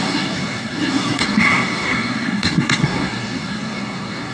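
Three sharp clicks, one about a second in and two in quick succession a little past halfway, over faint room tone.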